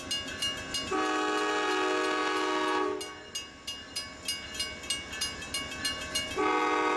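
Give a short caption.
Amtrak GE Genesis diesel locomotive's air horn blowing a chord in the long-long-short-long pattern of the grade-crossing signal as the train approaches and passes a crossing.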